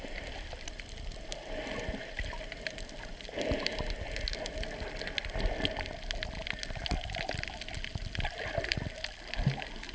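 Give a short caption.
Muffled underwater sound picked up by a small camera submerged while snorkeling: water gurgling and sloshing around the camera, with a steady drone and scattered low knocks.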